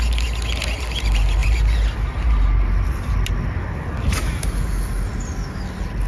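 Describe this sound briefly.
Low rumble of wind on the microphone with a baitcasting rod and reel being cast and reeled.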